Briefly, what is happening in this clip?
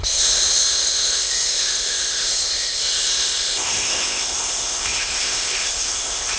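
Milling machine running with an end mill cutting yellow-metal bearing blocks held in a machine vise: a steady cutting hiss with a high whine. Before it starts there are a few small clicks of the blocks being handled in a bench vise. The sound changes abruptly a few times where the footage is cut.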